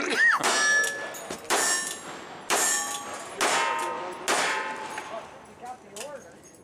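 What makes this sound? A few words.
revolver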